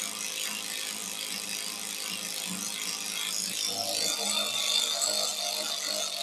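Hyper Tough 12-volt brushless compact impact driver hammering continuously as it drives a long screw slowly into a thick wooden beam under heavy load. The hammering grows louder about four seconds in.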